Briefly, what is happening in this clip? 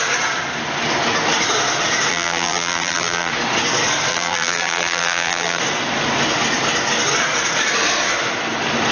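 Gardner 6L3 six-cylinder diesel engine running steadily on a test stand.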